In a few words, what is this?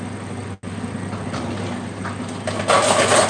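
cutlery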